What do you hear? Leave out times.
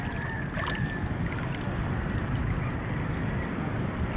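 Wind buffeting the microphone over open sea water, with water lapping and sloshing close by and a few short knocks.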